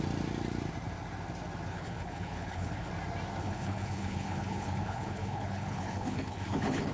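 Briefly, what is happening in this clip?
Kobelco Yutani SK045 mini excavator's diesel engine running steadily under hydraulic load while clearing trees and brush.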